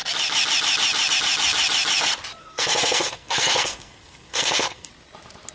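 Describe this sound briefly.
M4-style airsoft rifle firing on full auto.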